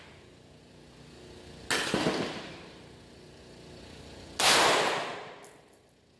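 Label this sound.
rifle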